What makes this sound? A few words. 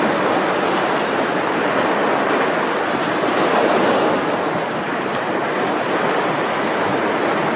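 wind and water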